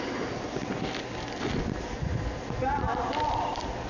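A cat clawing and pouncing at a fabric couch: soft, irregular thumps and scratches. A person's voice is heard briefly about three seconds in.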